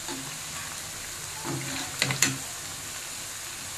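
Cabbage manchurian balls deep-frying in hot oil in a kadai: a steady sizzle, with a brief louder patch about two seconds in as the slotted spoon turns them.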